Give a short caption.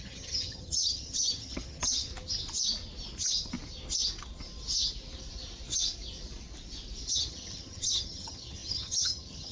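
A small bird chirping over and over.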